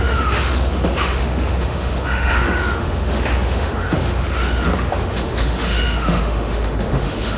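A bird calling repeatedly: about five short calls a second or two apart, each rising then falling in pitch.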